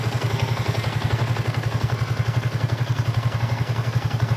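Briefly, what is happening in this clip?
Yamaha Y15ZR's 150 cc single-cylinder four-stroke engine, nearly new at about 450 km and on its stock exhaust, idling steadily.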